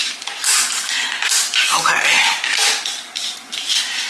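Tarot cards being handled, with four short sharp snaps of the cards over about three seconds.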